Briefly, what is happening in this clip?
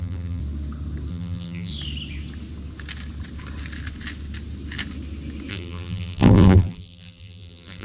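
Scattered light clicks and handling noises as a spotted bass is unhooked by hand from a crankbait, over a steady low rumble.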